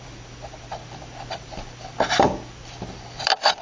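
Wire cutters working at a rubber-jacketed extension cord's insulation to strip it back: light scraping and ticking, a louder burst about two seconds in and a quick run of sharp clicks near the end.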